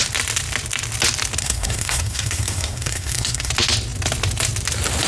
Soundscapes > Nature
Burning bean shells 11/30/2024
Burning bean shells
burning-fire, fire, bean